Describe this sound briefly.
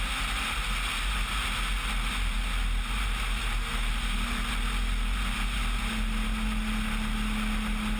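Onboard sound of a Planet-Hobby Cessna 185 RC floatplane in flight: its roughly 3 kW motor and propeller drone steadily, the hum shifting in pitch a few times with the throttle, under heavy wind rush on the on-board camera's microphone.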